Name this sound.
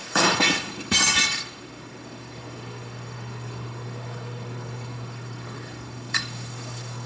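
curtain rod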